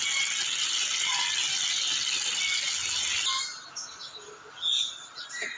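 Giant clam and long beans sizzling and bubbling in sauce in a wok, a steady hiss that cuts off suddenly about three and a half seconds in, leaving a faint background with a few high chirps.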